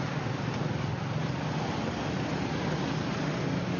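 Steady low background drone, even throughout, with no distinct calls or knocks.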